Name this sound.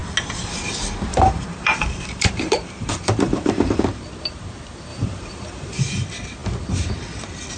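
drill press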